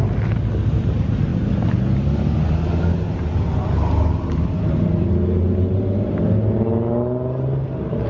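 Loud, deep rumble of car engines and exhausts idling, the engine note drifting slightly up and down.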